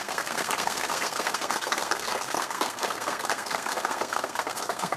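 Crowd applauding: dense, steady clapping from many hands.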